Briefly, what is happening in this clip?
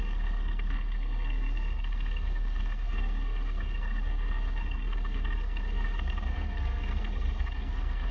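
Cruiser motorcycle's engine running steadily at road speed, with heavy low wind and road rumble on the bike-mounted camera.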